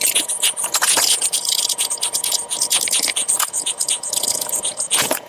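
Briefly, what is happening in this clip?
Sped-up time-lapse sound of hands and tools working under a kitchen sink: a fast, faint, continuous chatter of scratching, scraping and clicking.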